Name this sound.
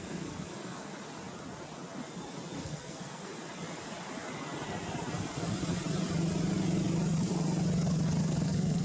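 vehicle engine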